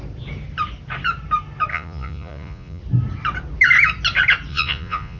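Cockatiels chirping in a run of short calls that grows busier and louder about three and a half to four and a half seconds in.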